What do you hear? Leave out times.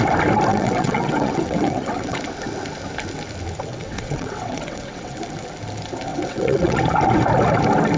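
A scuba diver's exhaled breath bubbling out of the regulator underwater.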